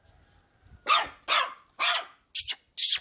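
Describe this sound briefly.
Puppies yapping.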